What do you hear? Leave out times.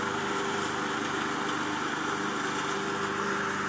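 Old Craftsman riding lawn mower's engine running while mowing.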